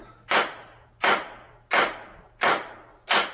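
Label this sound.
hammer handle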